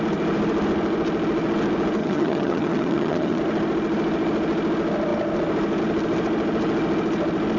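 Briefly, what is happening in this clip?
John Deere 770 compact tractor's three-cylinder diesel engine running steadily, heard from right on the hood as the tractor drives over snow.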